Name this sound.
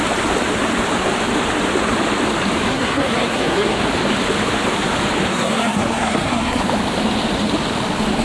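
running water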